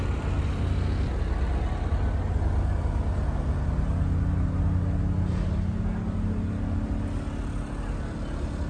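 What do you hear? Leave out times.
A diesel locomotive engine idling steadily.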